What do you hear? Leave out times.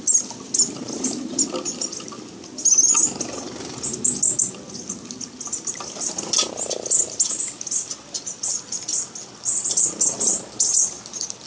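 A flock of American bushtits giving many short, high, thin contact calls, scattered irregularly and sometimes in quick clusters, over a faint low steady rumble.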